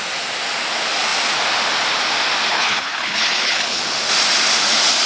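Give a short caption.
Heavy trucks passing one after another on a rain-soaked road: a steady hiss of tyres on wet asphalt over the low hum of diesel engines, rising and falling as each goes by.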